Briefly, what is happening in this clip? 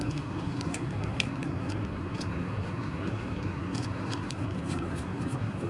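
A cat licking Churu paste from a squeeze tube.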